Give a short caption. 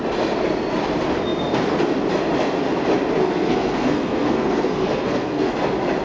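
A New York City Subway A train pulling into an underground station: steady rumble of the train.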